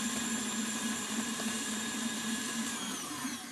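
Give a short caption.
KitchenAid Artisan stand mixer running at speed, whipping butter and sugar in its steel bowl with a steady motor whine.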